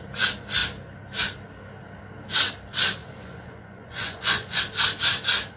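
Aerosol can of got2b Glued holding spray giving about a dozen short, sharp hisses of spray onto the edge of a lace frontal wig. The bursts are spaced out at first and come quickly, about three a second, over the last two seconds.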